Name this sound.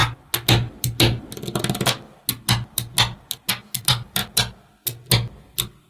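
magnetic balls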